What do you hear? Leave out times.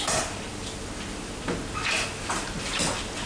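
A kitten squirming on a lap: faint, irregular soft clicks and rustles of its body against the trousers, about a dozen scattered through.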